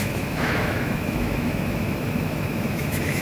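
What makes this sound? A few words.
folding knife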